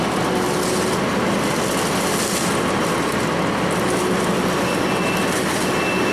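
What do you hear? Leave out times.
Kubota SVL compact track loader's diesel engine working steadily under load while its brush-cutting head chews into cedar brush and small trees, with stretches of harsher, higher-pitched shredding noise as the cutter tears through wood.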